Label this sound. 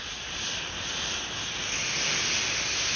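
rocket fuel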